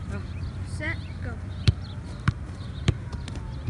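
A soccer ball being kicked on the grass: three sharp thuds about 0.6 s apart, starting about two seconds in.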